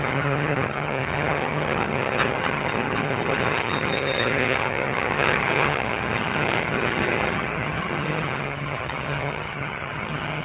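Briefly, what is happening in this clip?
Busy city street traffic: cars and a city bus running close by.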